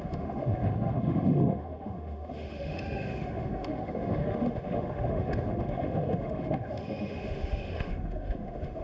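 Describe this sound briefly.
Underwater ambience heard through a diver's camera.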